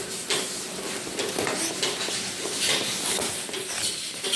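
A few scattered short clicks and taps over quiet room noise, the sharpest about three and a half seconds in.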